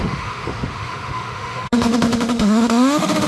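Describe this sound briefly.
A steady mechanical hum with a high whine.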